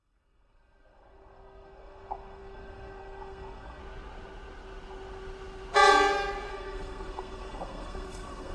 Balhannah Railway Station - Balhannah Freight Train
Freight Train from Melbourne Victoria about one hour from Adelaide, South Australia
Recorded with two Schoeps CCM4Lg in ORTF configuration inside a Schoeps/Rycote stereo blimp directly into a Sound Devices 702 CF Recorder
Recorded at 10:50am on 19 March 2010